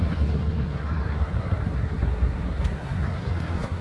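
Steady low outdoor rumble with even background noise, and a couple of faint clicks near the end.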